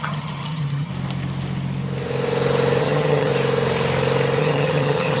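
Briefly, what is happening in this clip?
A van's engine running as it pulls away with a loaded flatbed trailer that clicks and rattles.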